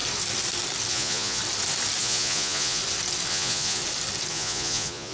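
Chopped onions sizzling and crackling in hot oil in a pan. The sizzle cuts off abruptly near the end, leaving a quieter hiss.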